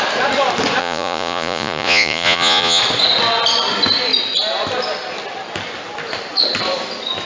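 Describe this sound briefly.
Basketball game sound in a gymnasium: a basketball bouncing on the hardwood floor amid crowd chatter, with sneakers squeaking on the court.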